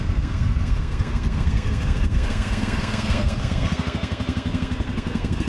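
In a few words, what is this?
UTV engine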